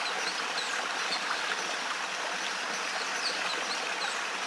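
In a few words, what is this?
stream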